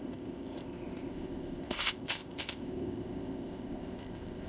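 Plastic-handled toy makeup brushes clicking against each other and the plastic toys as they are set down, a quick cluster of four or five light clacks about two seconds in, with a few fainter ticks before it.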